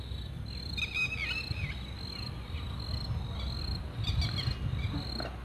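An insect chirping in a high, even pulse about twice a second, with small birds twittering briefly about a second in and again near the end. A sharp click sounds near the end.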